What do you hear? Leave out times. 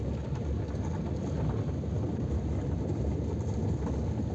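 Steady low rumble of a vehicle travelling along a road, with wind buffeting the microphone.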